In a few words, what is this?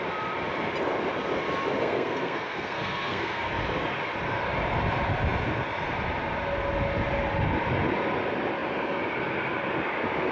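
jet airliner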